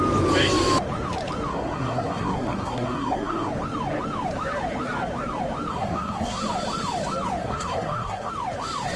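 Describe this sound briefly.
Rescue unit's siren heard from inside the patient compartment, over the low rumble of the moving vehicle.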